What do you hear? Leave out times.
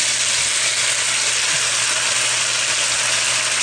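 Chicken pieces sizzling in a frying pan as they are added by hand, a steady frying sizzle throughout. A few knocks break in.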